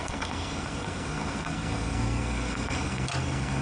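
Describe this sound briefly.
Samsung HD750LJ-series hard drive (HD753LJ, 750 GB, 7200 rpm) running with a steady hum and a faint high whine.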